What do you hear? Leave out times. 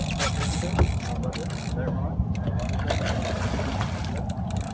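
Steady low rumble under scattered light clicks and knocks from fishing tackle on a boat while a hooked kingfish is being played.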